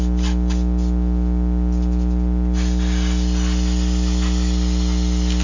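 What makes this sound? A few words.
aerosol spray can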